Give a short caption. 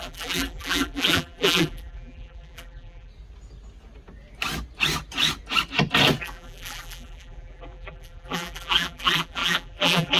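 Cordless drill-driver fixing new cement board with self-tapping screws. It goes in about six short bursts of rapid sharp clicks.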